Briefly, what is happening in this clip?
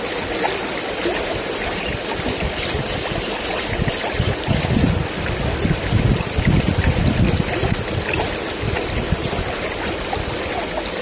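Shallow river running over rocks, a steady rush of water.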